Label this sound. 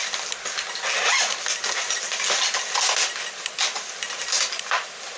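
handling noise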